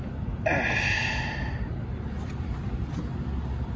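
A man's sigh of effort a little over half a second in, lasting about a second and a half, over a steady low background rumble.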